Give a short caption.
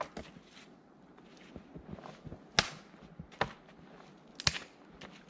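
Footsteps crunching through deep snow.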